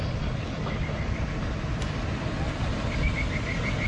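Wind rumbling on the microphone over open water. About two and a half seconds in there is a short run of faint, quick high ticks.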